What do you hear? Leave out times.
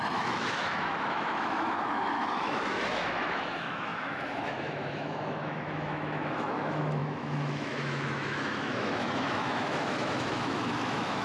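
Traffic passing on a two-lane highway.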